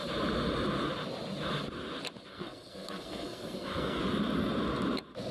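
Steady heavy rain pattering on a rain jacket and the camera, with a few sharp clicks spread through it.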